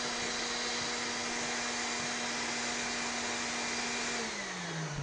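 Electric blower motor running steadily, a rush of air with a steady hum. Near the end the hum drops in pitch as the motor winds down.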